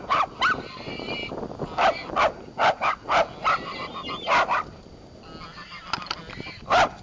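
Morkies (small Maltese–Yorkshire terrier crosses) barking at a pair of geese: rapid short, high-pitched yaps in quick runs. There is a pause of about two seconds just after the middle, then two more yaps near the end.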